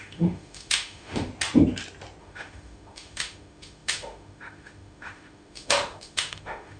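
Magnetic fidget rings clicking as they snap together and slide apart: faint, irregular clicks, a few at a time with pauses between.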